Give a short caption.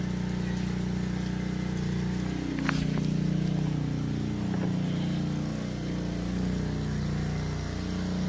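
An engine running steadily, its pitch wavering a little now and then.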